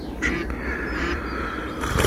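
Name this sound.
duck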